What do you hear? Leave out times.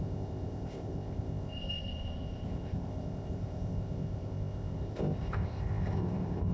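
Cabin noise of a Kawasaki C151 metro train running in a tunnel: a steady rumble and hum.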